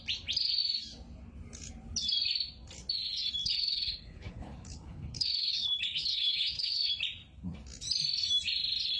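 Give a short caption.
A pair of prinias (prenjak) singing loudly.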